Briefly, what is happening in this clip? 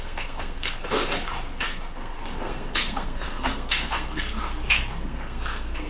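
Close-up chewing and mouth sounds of a man eating crunchy fried chicken and rice: a string of short clicks and smacks.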